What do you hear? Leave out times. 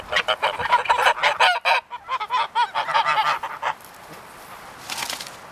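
A flock of white domestic geese gabbling and honking, with many calls overlapping into a continuous chatter.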